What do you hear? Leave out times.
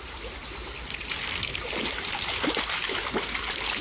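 Shallow stream water trickling and sloshing around hands as a small trout is held and let go, with scattered sharp clicks and splashes.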